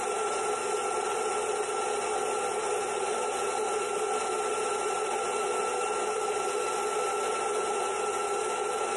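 Electric coffee grinder running steadily, grinding espresso beans into a bottomless portafilter. It makes an even motor whir with a constant high whine on top.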